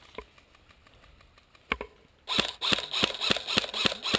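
Airsoft rifle firing: a single shot a little before two seconds in, then a rapid string of shots, about four a second, from about halfway on.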